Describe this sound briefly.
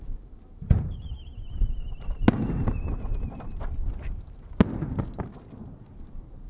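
Aerial firework shells bursting one after another.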